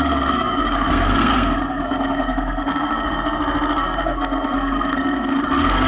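ATV engine running at low, steady speed close to the microphone while crawling over a rocky trail, swelling briefly about a second in and again near the end.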